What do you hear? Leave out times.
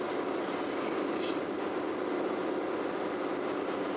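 Steady in-cabin road noise of a car cruising at highway speed: tyre rumble on the pavement and engine drone at an even level.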